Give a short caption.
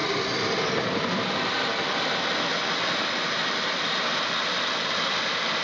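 A model jet turbine running with a steady whine.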